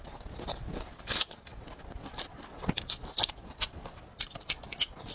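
Biting and chewing a whole grilled green chili pepper off a skewer: irregular crunches and mouth clicks, about two a second.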